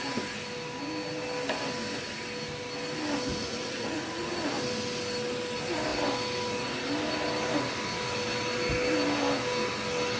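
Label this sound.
vacuum cleaner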